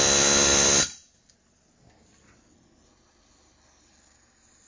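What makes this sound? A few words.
torch flame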